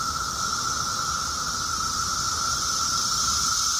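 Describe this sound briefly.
Dense chorus of Brood X periodical cicadas in the tree canopy.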